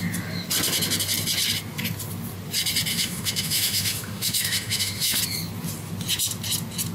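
Pen scratching faintly across lined paper as words are handwritten: short runs of scratchy strokes with brief pauses between words.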